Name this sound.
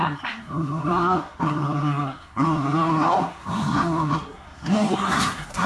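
dog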